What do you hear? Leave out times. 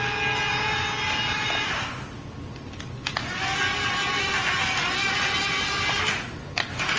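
The electric track-drive motors of a homemade RC Johnny 5 robot whine as it is driven in spurts.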